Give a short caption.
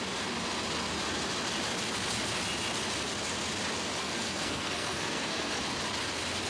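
Freight train's air horn sounding two long blasts.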